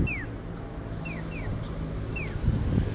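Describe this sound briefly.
Street ambience: a low rumble of wind on the microphone and a running engine, with a few soft thumps.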